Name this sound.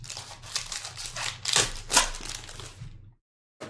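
card pack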